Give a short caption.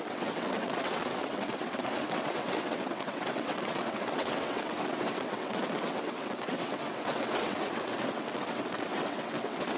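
Daytime aerial fireworks barrage.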